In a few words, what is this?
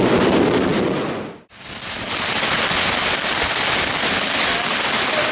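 fireworks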